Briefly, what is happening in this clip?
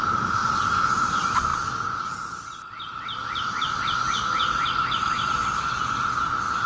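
Chorus of Brood X 17-year periodical cicadas.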